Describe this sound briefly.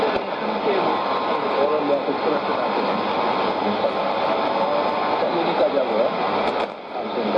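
Korean-language speech from the Voice of Wilderness shortwave AM broadcast on 7375 kHz, heard through a Sony ICF-2001D receiver's speaker over steady static.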